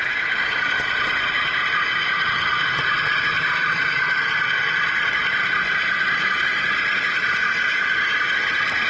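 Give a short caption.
HO-scale model train running, heard from a camera riding on it: a steady whine of motor and gearing with wheel-on-rail noise, its pitch drifting a little.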